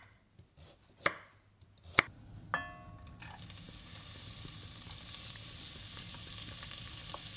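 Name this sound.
chopping knife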